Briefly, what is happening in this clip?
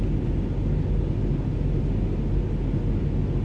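Steady low rumble of cabin noise inside an Airbus A319 airliner in flight.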